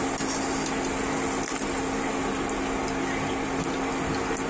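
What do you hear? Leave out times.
Hot oil sizzling steadily in a kadhai as fried urad dal vadas are lifted out, with a few sharp clinks of the metal spatula and slotted spoon against the pan, over a steady low hum.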